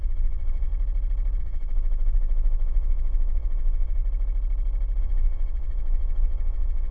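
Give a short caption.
Quad bike engine idling steadily while the bike stands still.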